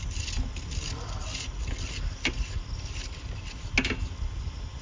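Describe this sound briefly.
Hollow bamboo tubes clattering and rustling as they are handled and piled.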